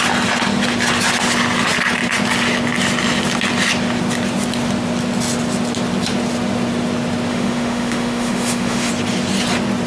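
Soft paper rustling and small clicks as a sticker is peeled from a paper sticker sheet and pressed onto a planner page, busiest in the first half and sparse afterwards.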